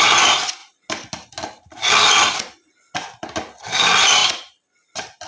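Steel knife blade drawn through the slot of a BAUM ZINDECH ZRT-400 manual knife sharpener, three rasping strokes about two seconds apart with light clicks between them as the blade is set back in the slot.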